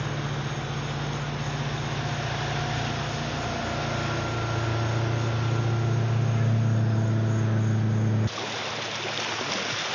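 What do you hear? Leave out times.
Motorboat engine running steadily across the water.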